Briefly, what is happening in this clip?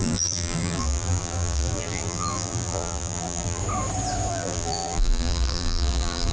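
Birds chirping and calling over a steady high-pitched insect drone. The background changes abruptly several times.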